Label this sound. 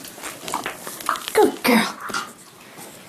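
animal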